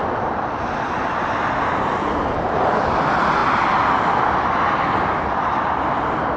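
Motorway traffic passing below: a steady rush of tyre and engine noise from a lorry and cars, swelling about halfway through, easing off, then rising again near the end.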